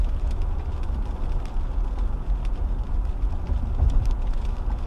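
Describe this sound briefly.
Road noise inside a 2010 Toyota Camry driving on wet pavement in the rain: a steady low rumble of tyres and engine, with a couple of faint clicks.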